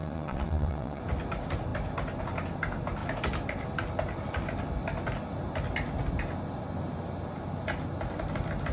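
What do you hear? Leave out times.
Typing on a computer keyboard: irregular keystroke clicks over a steady hum.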